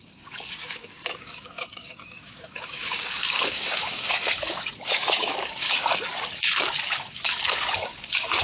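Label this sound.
splashing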